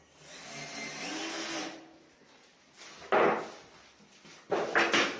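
Cabinet fitting work: a small power tool whirs for about two seconds. Then comes one loud knock on wood, and near the end a quick run of three more knocks.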